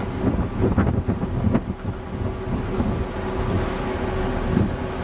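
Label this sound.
wind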